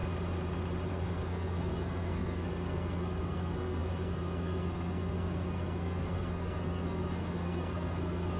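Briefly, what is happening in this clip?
Heavy diesel-powered harvest machinery running steadily: a constant low engine drone with several steady tones above it, unchanged throughout.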